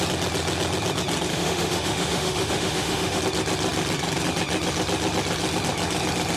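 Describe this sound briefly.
Supercharged nitro funny car V8 cackling at idle through open zoomie headers: a loud, rapid, steady chain of exhaust pulses.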